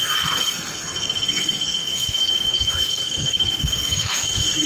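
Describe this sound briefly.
Crickets chirping at night in a steady, high, continuous trill.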